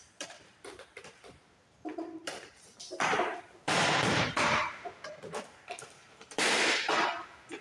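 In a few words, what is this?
trunking cover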